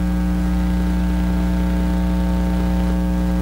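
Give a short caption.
Steady electrical mains hum, a buzz with many overtones that holds unchanged throughout.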